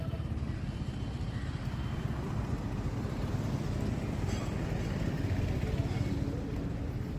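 Motorcycle running at road speed, its engine noise mixed with a steady rush of wind over the microphone.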